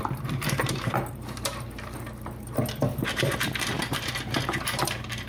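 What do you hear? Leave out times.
Dogs eating from plastic slow-feeder bowls: food rattles and clicks against the ridged plastic in quick, irregular clicks, with licking and chewing.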